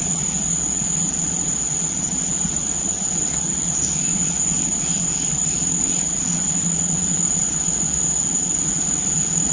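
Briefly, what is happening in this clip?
Steady high-pitched chorus of insects, one unbroken trill.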